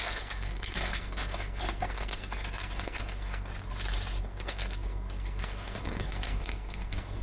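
Foil trading card pack crinkling and tearing as gloved hands rip it open and pull it apart, in irregular crackles that thin out near the end.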